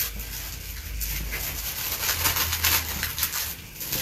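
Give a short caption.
Tissue paper rustling faintly as two sheets are handled and folded over.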